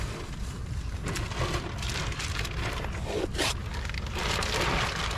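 Blue painter's tape being peeled off a boat hull along a freshly sealed splash rail: a crackling rip in several short bursts, the loudest a little past the middle, over a steady low rumble.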